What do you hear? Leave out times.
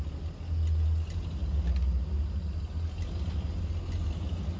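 Off-road vehicle engine running at low speed with a steady deep rumble that rises and falls a little, as the rig crawls over rock.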